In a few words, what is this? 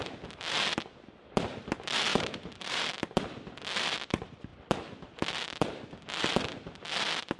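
fireworks cake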